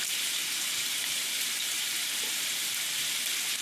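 Eggs frying in butter and diced bacon rendering in hot pans, a steady sizzle with no break. A few faint clicks from the plastic spatula as the eggs are flipped.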